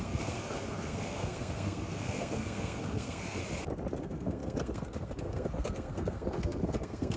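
Wind buffeting the microphone over the rush of a boat moving across the water. About halfway through it cuts abruptly to a low rumble with many quick clicks and rattles, as of a cart rolling over boardwalk planks.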